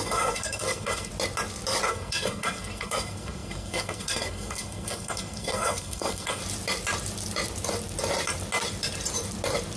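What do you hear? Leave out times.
A steel spoon stirring and scraping cashews, raisins, cumin and peppercorns frying in oil in an aluminium pressure cooker: a steady low sizzle under frequent, irregular clicks and scrapes of the spoon against the pot.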